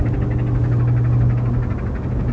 Distant whistle, power station hum, puffing steam train, Ness Cottage, Dungeness Rd, Dungeness, Romney Marsh, UK - Distant whistle, power station hum, puffing steam train
Archetypical Dungeness atmosphere. The quiet but ever present drone of the nuclear power station temporarily broken by a passing Romney, Hythe and Dymchurch Railway miniature steam engine pulling its rattling train of carriages.
South East England, England, United Kingdom